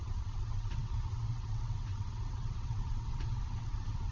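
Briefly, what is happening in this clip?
Steady low hum of background noise.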